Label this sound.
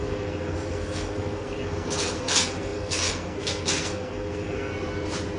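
utensil on plate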